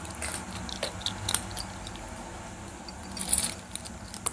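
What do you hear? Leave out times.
Cat crunching dry kibble from a metal bowl.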